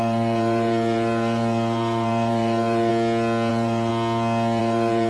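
Ice hockey goal horn sounding one long, deep, steady blast that starts abruptly and holds one pitch.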